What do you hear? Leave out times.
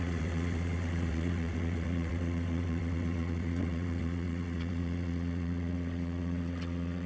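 Farm tractor's diesel engine running under load while pulling a mounted plough through the soil.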